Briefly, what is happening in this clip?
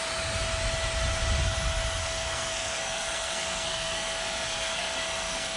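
A compact Black+Decker cut-off tool's thin abrasive wheel cutting into aluminum boat framing: a steady high motor whine over a harsh grinding hiss, the whine sagging in pitch a few times as the wheel bites.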